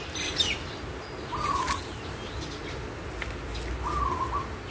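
Birds calling: a quick run of high chirps at the start, then two short warbling calls about two and a half seconds apart, over a low background rumble with a few faint clicks.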